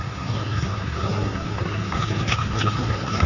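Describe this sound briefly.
Shallow river water running over a concrete weir.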